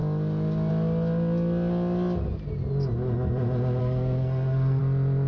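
Street-ported three-rotor Mazda rotary engine in an RX-7 accelerating, heard from inside the cabin: its note rises for nearly three seconds, drops briefly at a gear change, then pulls again at a steadier pitch.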